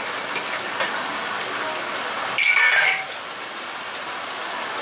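Steel plate and ladle clinking against a kadhai as crushed fried onions are scraped into the masala, with a few light clicks and one louder, half-second metallic clatter about two and a half seconds in. Thick masala sizzles quietly in the pan underneath.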